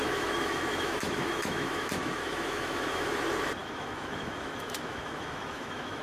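Steady mechanical drone with a faint high whine, changing abruptly about three and a half seconds in, with a few short, light metallic clicks.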